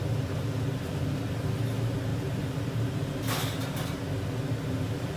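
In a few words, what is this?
motor hum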